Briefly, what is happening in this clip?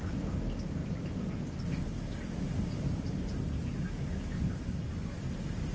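Thunder rumbling low and steadily, with faint scattered ticks of a few raindrops.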